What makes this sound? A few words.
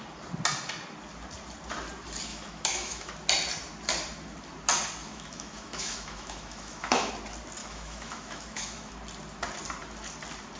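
spoon and bowl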